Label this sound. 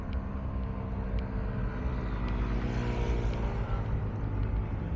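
truck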